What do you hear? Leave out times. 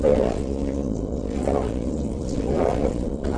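Spatula stirring macaroni and cheese with fried linguica in a frying pan: a few soft, squishy strokes at uneven intervals over a steady low hum.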